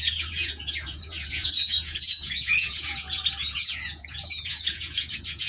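Many small birds chirping and twittering busily, with rapid overlapping high-pitched chirps, over a steady low hum.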